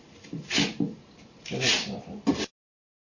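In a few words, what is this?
trowel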